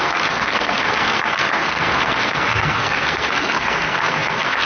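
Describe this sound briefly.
Audience applauding, a steady mass of many hands clapping.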